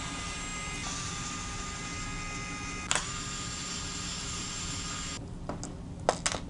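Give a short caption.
Pen-style electric precision screwdriver whirring steadily as it drives out small screws in the phone's frame.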